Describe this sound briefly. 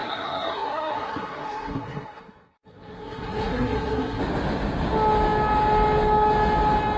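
Vande Bharat Express (Train 18) electric trainsets running at speed toward the track, with horn blasts.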